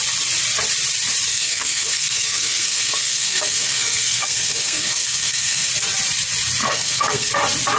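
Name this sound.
frying onion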